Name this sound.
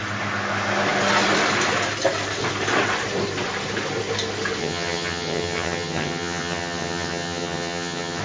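washing machine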